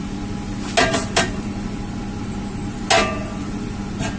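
Metal serving spoon clinking against dishes while sauce is spooned out: a few light clinks about a second in, one sharp, louder clink with a short ring about three seconds in, and a few faint taps near the end.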